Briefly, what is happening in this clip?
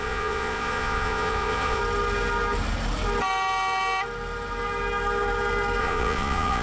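Car horns held down almost without a break, several steady tones overlapping.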